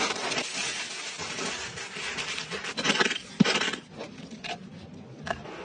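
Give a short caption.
A metal blade scraping and digging into dry, gritty soil.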